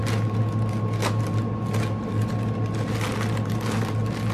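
A small plastic bag of diamond-painting resin drills being handled and zipped shut: scattered light clicks at irregular moments. Under it runs a steady low hum with a faint high tone.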